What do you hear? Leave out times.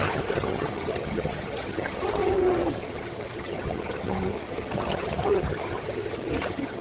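Steady rush and trickle of a shallow rocky river.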